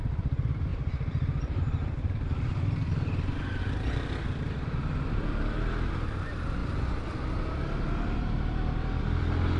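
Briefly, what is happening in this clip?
Motorcycle engine running as the bike pulls away from a crawl and accelerates, its note rising as it gains speed.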